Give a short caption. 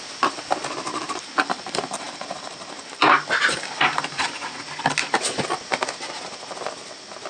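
Scattered small clicks, taps and scrapes of a screwdriver and hands working on a small plastic watch-winder motor gearbox to remove its bolt. A few sharper knocks stand out.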